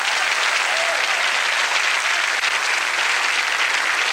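Audience applauding, steady clapping from a large crowd.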